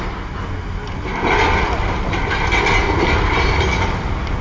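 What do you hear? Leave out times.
High-reach demolition excavator tearing into a concrete factory building.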